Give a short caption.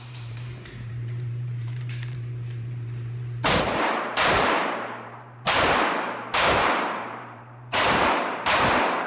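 Pistol fired in pairs of quick shots inside an indoor range: sixteen shots in eight pairs.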